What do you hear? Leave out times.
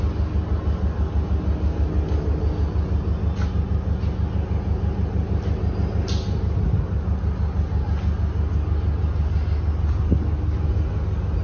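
Freight train of container wagons and boxcars rolling past on the adjacent track.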